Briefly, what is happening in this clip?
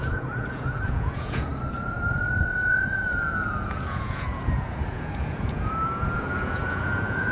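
Emergency vehicle siren passing.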